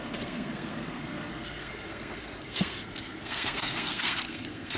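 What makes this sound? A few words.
plastic wrap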